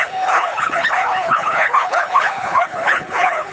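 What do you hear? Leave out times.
Many excited flyball dogs barking and yelping at once in a dense, unbroken chorus during a race.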